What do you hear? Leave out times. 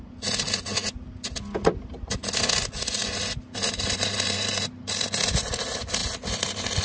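Stick-welding arc from a thin Parkside electrode: a low rumble and a few scratching clicks as the rod is struck.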